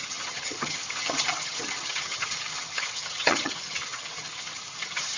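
Chopped onions and slit green chillies sizzling in hot oil in a non-stick kadhai, with a wooden spatula stirring and scraping them at the start. Small crackles and clicks run through the steady sizzle, with one sharper click about three and a half seconds in.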